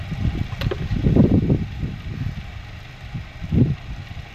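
Steady low hum of a motorized potter's wheel spinning while wet clay is shaped on it. Louder low rumbling bursts come and go about a second in and again near the end, with one brief click.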